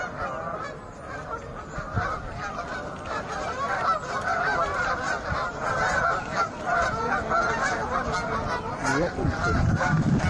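A flock of Canada geese honking continuously as it takes off from the water and flies overhead, the many overlapping calls growing louder. A low rushing noise joins near the end, where it is loudest.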